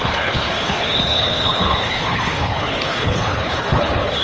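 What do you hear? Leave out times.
Echoing sports-hall din.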